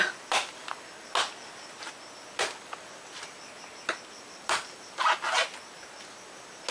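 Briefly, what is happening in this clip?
Large knife hacking into the husk of a young coconut (botong).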